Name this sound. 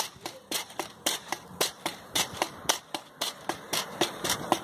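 skateboard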